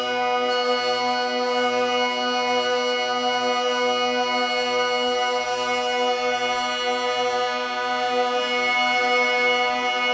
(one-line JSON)
{"title": "berlin, flughafenstr., staalplaat - staalplaat: michael northam playing", "date": "2009-04-30 22:55:00", "description": "30.04.2009 22:55 concert by michael northam", "latitude": "52.48", "longitude": "13.43", "altitude": "55", "timezone": "Europe/Berlin"}